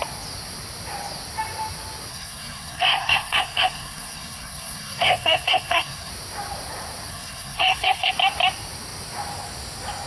Frogs chirping, Cicada sounds, Birds singing, Small ecological pool
Zoom H2n MS+XY